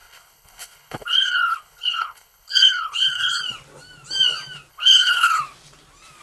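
Kittens meowing: about six high, thin mews starting about a second in, each rising then falling in pitch, some of them overlapping.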